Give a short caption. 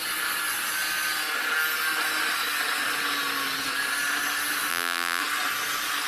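Angle grinder with an abrasive cutoff wheel cutting through cast iron: a steady, loud grinding hiss over the motor's whine.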